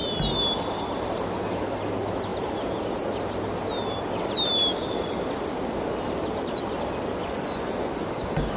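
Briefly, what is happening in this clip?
Forest ambience: a steady, evenly pulsing high insect chorus, like crickets, with a bird repeating short falling chirps, often in pairs. A few dull knocks.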